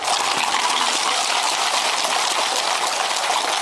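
Many pebbles rattling inside plastic soda bottles, a group of homemade stone shakers sounding together. It is a dense, steady rattle made of countless fine ticks.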